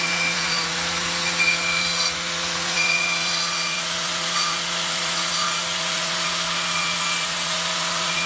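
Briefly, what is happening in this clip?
Makita angle grinder fitted with a King Arthur Lancelot chainsaw-tooth carving disc, running and cutting into wood as it scallops out the back of a wooden leaf.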